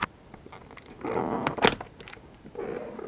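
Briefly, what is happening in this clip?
Box cutter slitting the tape seal on a cardboard box.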